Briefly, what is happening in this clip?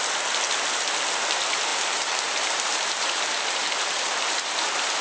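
Heavy thunderstorm rain pouring down, a steady dense hiss that neither builds nor fades.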